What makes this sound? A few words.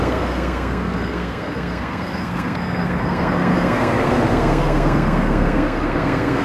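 traffic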